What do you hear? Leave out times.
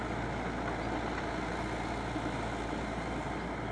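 Crawler tractor engine running steadily as the tractor tills a flooded rice paddy.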